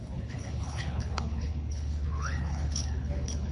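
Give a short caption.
Casino table ambience: voices talking in the background over a steady low hum, with scattered clicks of cards and chips being handled.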